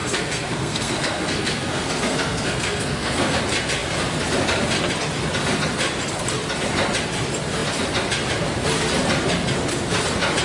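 Steady clattering din of poultry processing line machinery and conveyor belts running, with scattered knife taps on plastic cutting boards.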